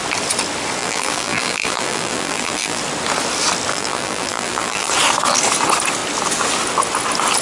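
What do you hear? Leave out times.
Close handling noise from a rubber oxygen mask being worked by hand: scattered small clicks, rubs and rustles as the rubber rim is pulled and pressed around the microphone seated in it.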